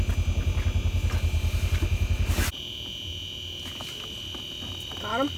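A vehicle engine running close by, a fast even low throb, which cuts off abruptly about halfway through. After that a steady high-pitched whine is left, with a few faint sounds.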